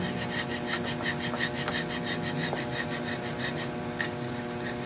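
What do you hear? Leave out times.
Hand checkering tool scraping back and forth in a groove of a walnut gunstock's pistol grip as checkering lines are cut.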